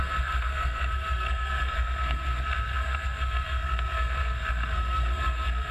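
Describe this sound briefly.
Rescue helicopter's turbine engine and rotor running steadily while it hovers, with a deep rotor beat and a steady whine, heard close up from outside the fuselage.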